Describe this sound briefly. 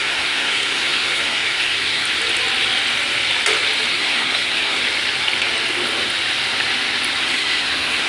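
Gujiya pastries deep-frying in refined cooking oil in a kadhai over a low flame: a steady, gentle sizzle of bubbling oil.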